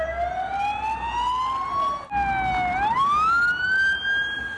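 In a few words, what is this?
ambulance siren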